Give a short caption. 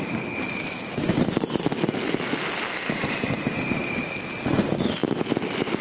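Aerial fireworks firing continuously: dense crackling and banging with no break.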